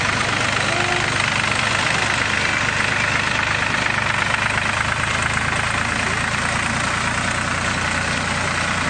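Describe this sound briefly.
Tractor engine running steadily as the tractor rolls slowly past, a constant low engine note.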